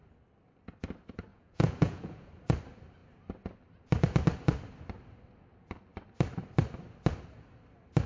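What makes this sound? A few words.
fireworks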